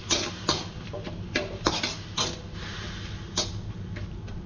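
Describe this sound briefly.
Metal spatula scraping and knocking against a wok as noodles are stir-fried, in quick irregular strokes.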